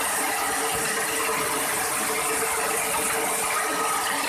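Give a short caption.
Iron hammer mill for grinding grain into flour, running steadily: a loud, continuous mechanical clatter with a steady hum under it.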